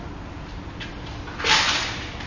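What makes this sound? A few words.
bags and door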